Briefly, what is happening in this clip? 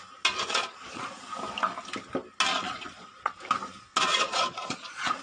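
Steel spoon stirring a heavy load of mutton bones and meat in a steel pot: irregular scrapes and clinks of metal on metal as the pieces are turned, over a light sizzle of the onion-and-paste masala frying beneath.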